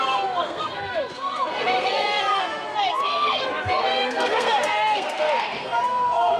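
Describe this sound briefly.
A crowd of spectators and players shouting and cheering at once, many voices overlapping continuously with no single voice standing out.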